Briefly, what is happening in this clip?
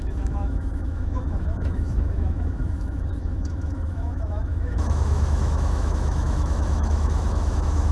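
Loud, steady low rumble of wind buffeting the microphone and vessel noise aboard a ship under way at sea, with indistinct voices faintly underneath. The rumble changes abruptly in character several times.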